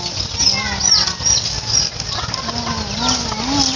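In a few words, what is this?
dog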